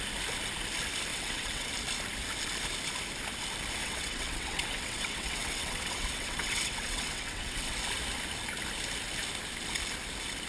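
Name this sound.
water rushing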